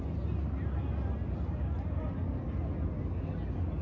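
A pack of NASCAR stock cars racing around the oval, their V8 engines a loud, steady rumble. Crowd voices sound faintly underneath.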